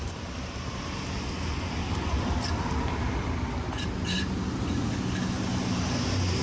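Pickup truck driving slowly along a dirt track in the woods, its engine and tyre rumble growing steadily louder as it comes past. A few light clicks near the middle.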